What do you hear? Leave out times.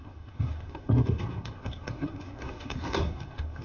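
Plastic clicks and knocks from a Lexmark MS510-series imaging unit being handled as its photoconductor drum is fitted back into the frame.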